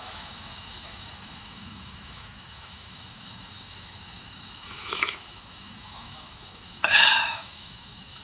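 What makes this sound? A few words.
insects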